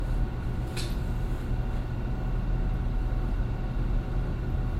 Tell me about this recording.
Train traveling through, in the station platform